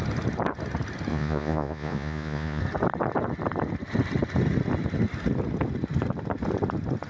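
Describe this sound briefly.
Wind buffeting the microphone while riding at speed, with motorcycle engine noise underneath.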